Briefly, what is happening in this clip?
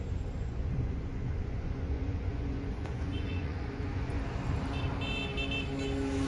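Road traffic: a steady low rumble of car engines and tyres.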